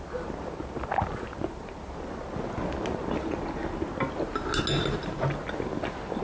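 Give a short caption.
Chopsticks picking food out of a pan.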